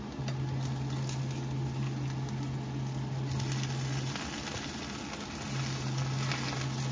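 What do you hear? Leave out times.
Food frying and sizzling in a hot pan.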